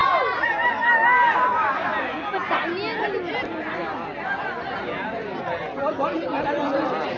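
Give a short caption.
Crowd of men shouting and chattering, many voices overlapping.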